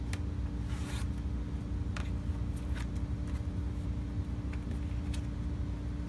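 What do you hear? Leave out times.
Light handling noises of a vinyl picture disc and card mat boards being laid into a wooden picture frame on a tabletop.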